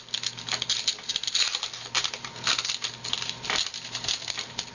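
2011 Topps baseball card pack wrapper being torn open and crinkled in the hands: an irregular run of crackles and rustles, with a few sharper crackles along the way.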